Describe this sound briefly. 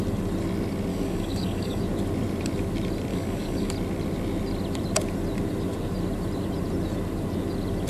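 Steady low hum of an idling engine.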